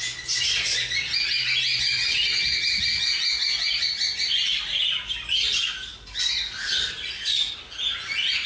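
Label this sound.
cockatiel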